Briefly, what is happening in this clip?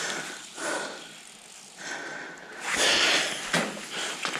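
Mondraker Level R e-mountain bike riding down a rocky forest trail: tyres crunching over dirt and stones and the bike rattling.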